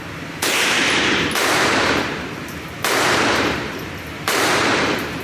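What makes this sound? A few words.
gunshot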